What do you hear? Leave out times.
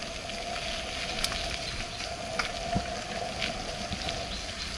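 Mountain-bike tyres hissing steadily on a wet paved path.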